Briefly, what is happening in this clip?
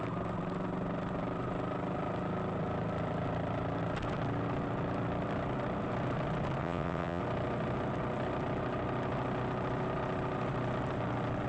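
Motorcycle engine running at a steady road speed, with wind rushing over the microphone.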